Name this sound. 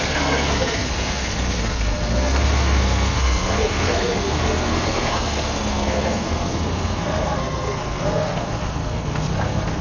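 car engine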